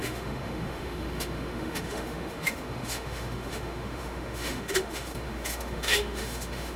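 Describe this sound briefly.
Metal kitchen tongs and a knife clicking and clinking against a nonstick pan and a stainless steel plate as pita bread pieces are cut and lifted: about a dozen short, sharp clinks at irregular intervals over a low steady hum.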